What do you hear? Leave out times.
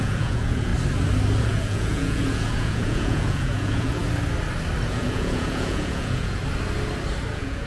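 Road traffic passing close by: cars and motor scooters driving along the street, a steady low engine rumble that swells and shifts in pitch as vehicles go past.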